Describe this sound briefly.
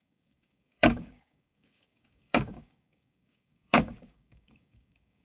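Axe chopping into a dead, weathered tree trunk.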